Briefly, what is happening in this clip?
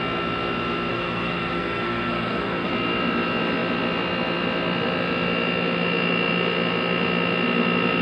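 Window-type air conditioner running: a steady hum with several steady tones layered over it.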